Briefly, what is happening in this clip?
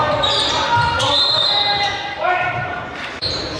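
Basketball game sound in a gym with a lively echo: a ball bouncing on the hardwood floor as players dribble, with voices of players and spectators calling out throughout.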